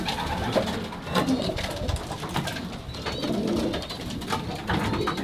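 Racing pigeons cooing in a loft, a low repeated murmur, with scattered light knocks and clicks.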